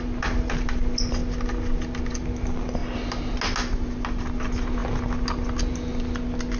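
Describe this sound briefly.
Small screwdriver clicking and tapping on the screws and aluminium chassis of a 13-inch MacBook Pro while the fan screws are taken out: scattered light clicks over a steady low hum.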